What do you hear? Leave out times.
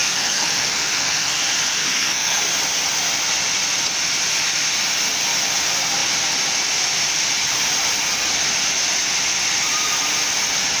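Sawmill band saw running continuously and cutting boards as they are fed through it, making a loud, steady noise.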